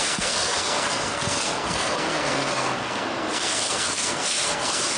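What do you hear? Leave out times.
Scratching and rubbing on a bare fabric mattress pad.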